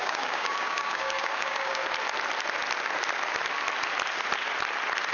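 Audience applauding: dense, steady clapping that started just before and holds evenly throughout.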